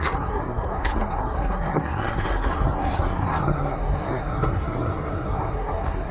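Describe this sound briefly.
Mall escalator running: a steady low rumble with scattered light clicks and ticks.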